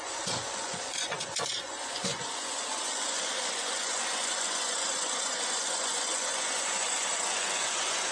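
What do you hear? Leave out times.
Refrigerant recovery machine running steadily, drawing refrigerant out of the refrigerator's sealed system.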